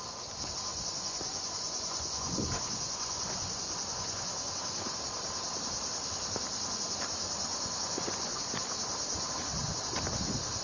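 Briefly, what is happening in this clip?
A steady, high-pitched chorus of insects, with a few soft low thumps.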